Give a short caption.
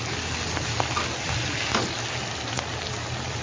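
Sliced onions sizzling in hot oil in a kadhai: a steady frying hiss with scattered small pops and crackles, as the onions are fried until they turn light brown.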